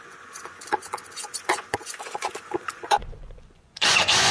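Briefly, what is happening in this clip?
Hand work on threaded black iron air-line pipe: scraping of the threads and clinks and knocks of metal fittings and tools, on and off.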